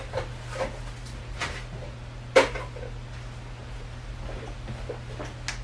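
A few light knocks and clicks of things being handled and set down on a workbench, the clearest about two and a half seconds in, over a low steady hum.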